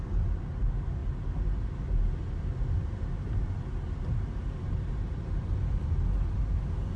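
Car driving slowly, heard from inside the cabin: a steady low rumble of engine and tyres on the road.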